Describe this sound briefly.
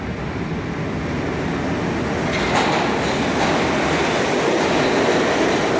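A stainless-steel New York City subway train pulling into a station.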